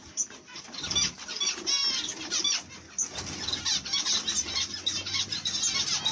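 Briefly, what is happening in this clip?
Caged Java sparrows chirping: a busy run of short, high chirps and quick trills.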